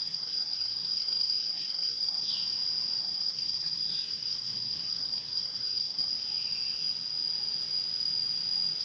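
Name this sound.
insect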